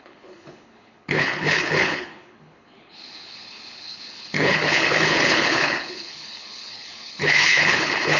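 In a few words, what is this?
sewing machine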